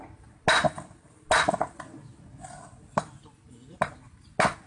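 Claw hammer striking a rock on a concrete slab: five sharp knocks at uneven spacing, coming quicker near the end, as the stone is chipped apart.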